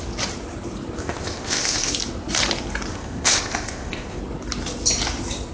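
Clear plastic packaging crinkling as a bagged foam squishy toy is handled, in several short crackles, the sharpest about two and a half seconds in and near the end.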